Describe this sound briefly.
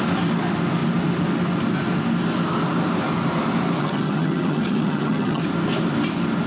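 Cleaver chopping raw peeled shrimp into a paste on a wooden cutting board.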